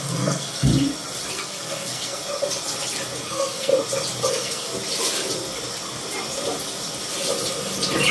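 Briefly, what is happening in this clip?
Water running steadily from a tap into a sink.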